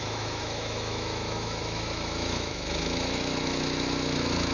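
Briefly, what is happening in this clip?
All-terrain vehicle engine running under load as it drives over a rough, muddy track.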